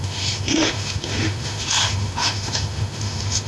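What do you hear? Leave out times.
Close-miked mukbang eating: a plastic-gloved hand squishing and mixing rice and side dishes, with soft wet smacks and chewing.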